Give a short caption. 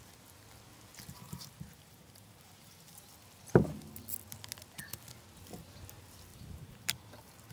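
Food preparation by hand: scattered light knocks and clicks of utensils and ingredients being handled.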